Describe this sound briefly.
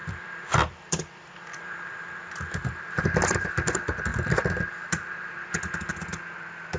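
Computer keyboard typing in several short bursts of keystrokes with pauses between them.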